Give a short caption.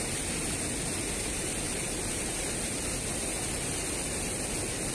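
Steady rush of river water pouring over a low weir and running through the rapids below it.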